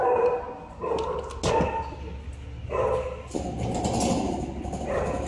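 A dog barking in short, high, excited bouts, about four times.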